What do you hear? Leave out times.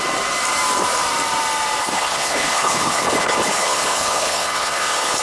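Outdoor ambience.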